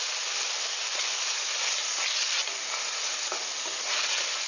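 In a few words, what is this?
frying food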